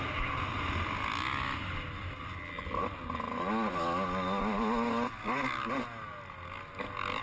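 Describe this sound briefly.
Dirt bike engine heard from on board while riding a motocross track, revving up and dropping back again and again as the rider works the throttle and gears.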